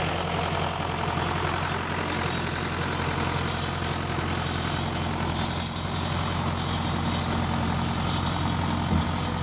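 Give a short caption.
Vintage Fordson tractor engine running steadily at a constant, low engine speed while the tractor pulls a plough through stubble.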